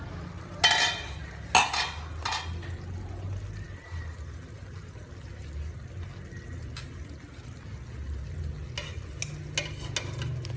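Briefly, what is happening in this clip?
Chopsticks stirring and turning pieces of boiled chicken in an aluminium pot.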